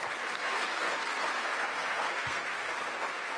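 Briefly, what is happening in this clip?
Audience applauding.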